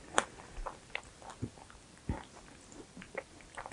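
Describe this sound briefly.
Close-miked mouth sounds of chewing a macaron: soft, irregular sticky clicks and small smacks, with no crunch to speak of.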